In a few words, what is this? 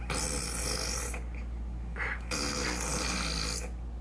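human voice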